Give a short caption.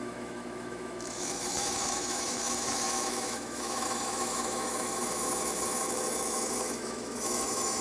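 Bandsaw running, its blade cutting a narrow slot into half-inch plywood.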